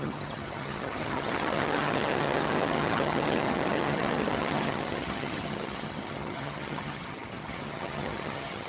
Lanyu Township, Taitung County - In the dock
In the dock, Waves and tides
Zoom H2n MS +XY